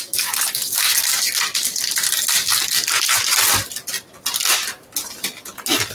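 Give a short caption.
Foil wrapper of a 2022 Topps Chrome Update card pack being torn open and crinkled by hand.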